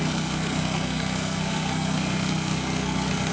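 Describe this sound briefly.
Heavy engine of a water tanker truck running steadily at low speed, with a steady hiss of water spraying from the nozzle boom.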